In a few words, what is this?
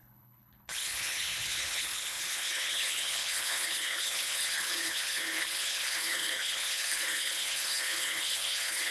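angle grinder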